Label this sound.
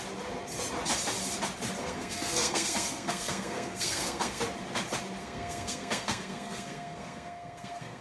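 level crossing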